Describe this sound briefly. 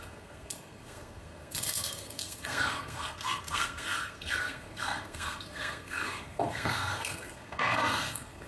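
Pots and kitchen utensils clinking and knocking in a string of separate sharp knocks and scrapes.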